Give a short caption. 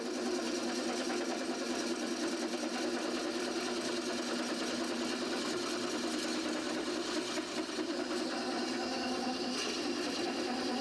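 The Mastodon, a home-built bowl coring machine, spinning a large wooden blank while its curved coring knife cuts into it: a steady motor hum under a continuous rough cutting noise.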